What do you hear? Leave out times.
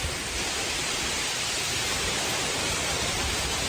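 Steady, even hiss of outdoor background noise, with no distinct events.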